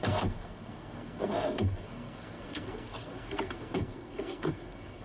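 Hard plastic clicks and knocks from the cab's dashboard trim being handled: a sharp click about three and a half seconds in as the glovebox latch releases, and another knock a moment later as the glovebox lid swings open. Earlier, a few clicks come from the controls below the centre dashboard.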